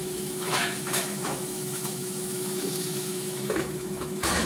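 Liver and onions sizzling in an aluminium pot, with a few light knocks against the pot. About four seconds in, the aluminium lid is set on the pot with a sharp clang.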